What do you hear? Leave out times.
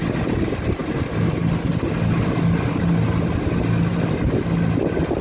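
Motor scooter's engine running at low riding speed, a steady low hum that drops away briefly now and then, over road and wind noise.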